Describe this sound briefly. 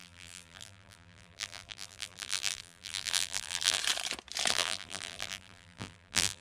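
Foil trading-card pack wrappers being torn open and crinkled by hand.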